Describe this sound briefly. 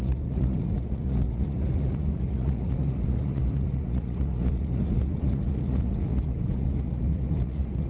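Steady low cabin drone of an Airbus A320 in flight on its arrival descent, the engines and the airflow past the fuselage heard from inside the passenger cabin. The sound is even throughout, a deep rumble with little high hiss.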